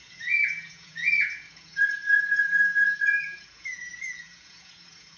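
Caged laughingthrush (poksay) singing clear whistled phrases: two short down-slurred notes, then one long level whistle of about a second and a half, then a few softer short notes.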